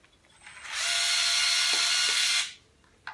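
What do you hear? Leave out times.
Small cordless electric screwdriver whirring in bursts as it backs out the screws of an Intel NUC mini PC's bottom cover. There are a few short blips first.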